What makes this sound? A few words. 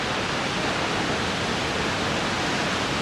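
ocean surf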